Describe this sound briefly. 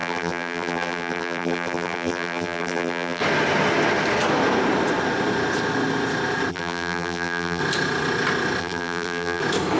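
Clausing Colchester Mascot 1600 engine lathe running under power, its headstock and feed gearing giving a steady mechanical whine.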